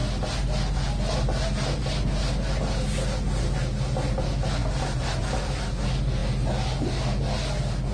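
Whiteboard eraser wiping a whiteboard clean in quick, repeated back-and-forth strokes: a faint, rhythmic rubbing swish, about two or three strokes a second.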